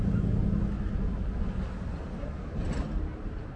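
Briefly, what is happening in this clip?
City street traffic.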